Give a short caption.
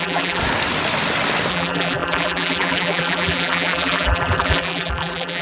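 Water running over a rock waterfall into a landscaped garden pond, a steady rush.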